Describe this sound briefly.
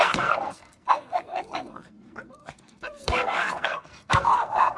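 Boston terrier puppy barking and yipping in agitated, repeated bursts as it lunges at a floor mat and brush being waved over it.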